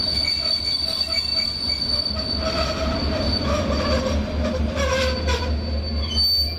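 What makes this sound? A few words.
train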